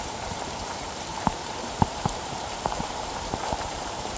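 Rain falling steadily, with a handful of sharp single drop hits close by.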